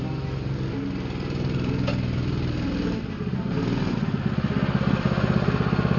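A mini bike's small single-cylinder engine running as the bike rides up close. It gets louder from about halfway through, with a fast, even pulsing beat.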